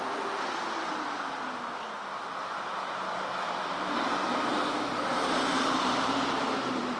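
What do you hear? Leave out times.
City street traffic: motor vehicles run past steadily.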